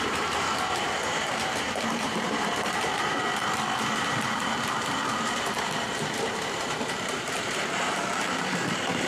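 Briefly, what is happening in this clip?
OO gauge model locomotive running on the track.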